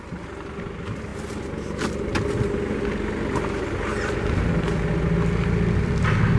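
A motor vehicle's engine running, growing steadily louder as it comes closer, with a few light clicks and crinkles over it.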